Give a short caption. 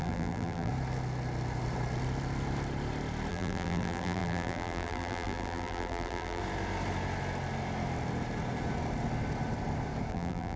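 A motor vehicle's engine running while under way, its pitch rising and falling as the speed changes, over a steady rushing wind and road noise.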